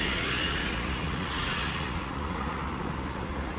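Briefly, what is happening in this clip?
Steady low rumble of a running vehicle.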